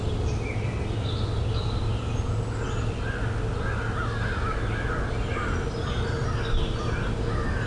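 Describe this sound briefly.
Several forest birds chirping and calling over a steady background hiss, with a quick run of repeated notes in the later part.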